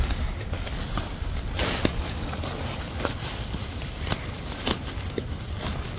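Woven polypropylene sack rustling and crinkling as strands are pulled loose from it by hand, with scattered short crackles.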